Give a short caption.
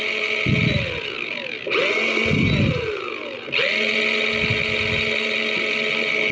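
Mini foldable washing machine's motor running with a steady hum as it spins the pulsator.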